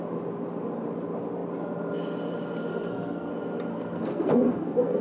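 Onboard running sound of a JR 103 series 1500 electric train, heard inside motor car MoHa 103-1503: a steady hum, a sharp click near the start, a faint high tone coming in about one and a half seconds in, and a loud thump about four and a half seconds in.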